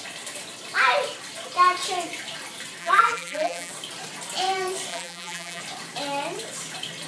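A young child's voice making short vocal sounds that slide up and down in pitch, several times, over a steady background hiss.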